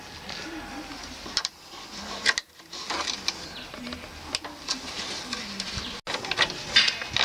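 Small hand wrench working the bolts of a wooden saw-table top: scattered metal clicks and clinks and wood knocks, the loudest knock near the end.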